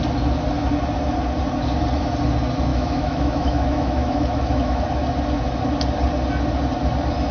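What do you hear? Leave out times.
A steady low mechanical hum and rumble with constant tones, and a few faint sharp clicks scattered through it.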